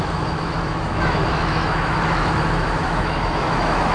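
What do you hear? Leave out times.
Diesel tractor engines running steadily at low speed, a continuous drone with road noise. Faint wavering high sounds come and go over it.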